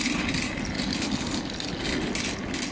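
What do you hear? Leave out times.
Wire-basket shopping trolley rolling over rough asphalt, its wheels and metal frame giving a steady rattling rumble.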